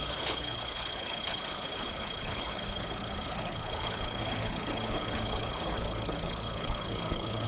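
Coaches of a narrow-gauge heritage train rolling past and away along the track: a steady rumble and rail noise with a few faint clicks in the first seconds. Several steady high-pitched whining tones run underneath.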